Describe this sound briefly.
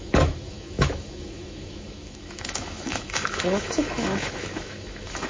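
A few sharp knocks as chunks of margarine are cut off with a serrated knife and dropped into a mixing bowl.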